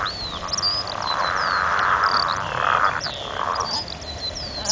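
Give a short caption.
Green and golden bell frogs calling from a pond.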